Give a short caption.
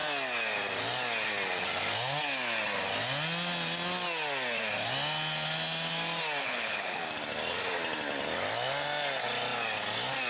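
Two-stroke chainsaw limbing a downed tree.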